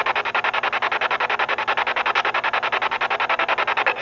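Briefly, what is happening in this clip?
Ghost-hunting spirit box (a 'portal' device) sweeping through radio channels.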